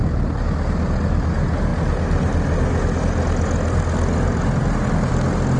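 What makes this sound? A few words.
tractor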